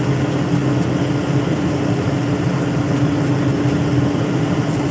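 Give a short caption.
Steady low hum over an even hiss from a gas stove, with beef and celtuce cooking in a lidded wok on the lit burner.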